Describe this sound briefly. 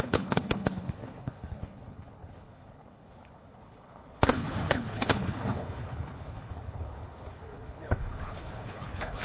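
Aerial fireworks display.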